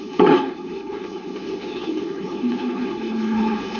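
A single sharp knock about half a second in, with a brief ring: a cup knocking against the top of a coffee table.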